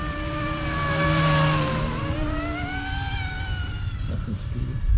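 Electric motor whine and rotor buzz of a YXZNRC F09 Black Hawk scale RC helicopter in flight, growing louder as it passes about one and a half seconds in. Its pitch slides down, then climbs again as it flies on.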